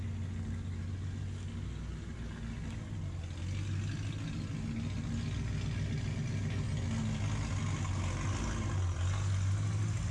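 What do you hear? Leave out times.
Ford 302 small-block V8 of a 1979 Ford Galaxie 500, carburetted and fitted with a crossflow exhaust, running.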